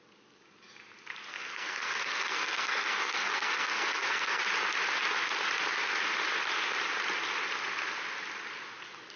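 Large audience applauding. The clapping starts about a second in, holds steady, then dies away near the end.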